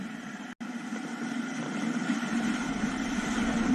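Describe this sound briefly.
Whitewater rushing and splashing around a kayak running a steep rocky rapid, with water buffeting the camera microphone in a heavy rumble.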